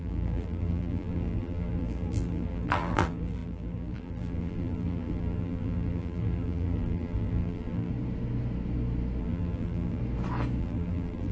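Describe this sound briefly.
A steady electrical hum.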